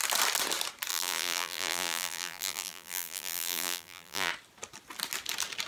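Packaging crinkling and rustling in irregular bursts as it is handled and opened by hand, with one sharper, louder crackle about two-thirds of the way through.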